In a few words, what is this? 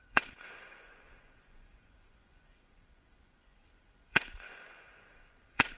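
rifle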